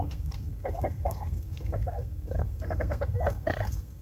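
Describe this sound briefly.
Natal spurfowl pecking seed from a feeder container: a steady run of rapid, irregular beak taps and clicks.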